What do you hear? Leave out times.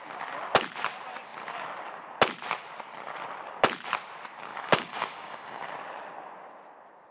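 Pistol shots with a rolling echo after each.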